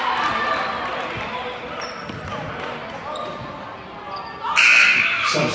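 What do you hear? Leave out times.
Basketball game sounds echoing in a large gym: a ball bouncing on the hardwood amid the voices of players and the crowd.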